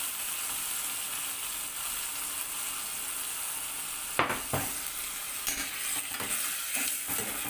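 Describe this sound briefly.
Boneless chicken pieces sizzling as they fry in hot oil in a pot, a steady hiss.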